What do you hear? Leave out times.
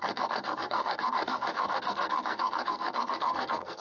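A steel chisel, held in a wooden honing guide, is rubbed back and forth on a sharpening stone: a continuous, rasping scrape.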